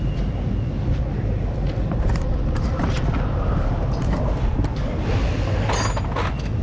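Scattered metal clinks and knocks from steel suspension parts, a chain and a steel bar being handled, over a steady low rumble.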